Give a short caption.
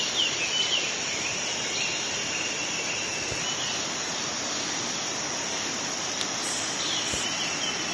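Forest ambience: a steady high-pitched insect drone with short bird chirps and trills scattered throughout.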